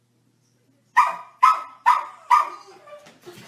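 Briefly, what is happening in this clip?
Small dog barking in sharp, evenly spaced runs.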